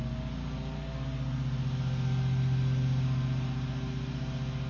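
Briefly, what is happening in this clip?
Commercial lawn mower engine running steadily under mowing load.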